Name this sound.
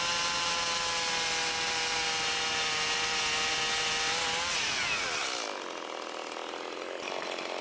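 chainsaw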